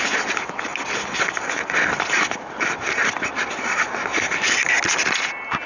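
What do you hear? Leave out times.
Fingers handling a helmet-mounted action camera right at its microphone.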